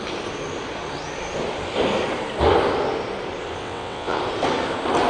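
Electric RC touring cars with 17.5-turn brushless motors racing, their motors whining faintly up and down in pitch. Several louder rushes of noise and a thump about halfway through.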